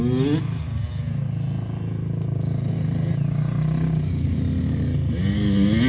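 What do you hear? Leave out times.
A quad and a dirt bike lapping a flat track: their engines run steadily.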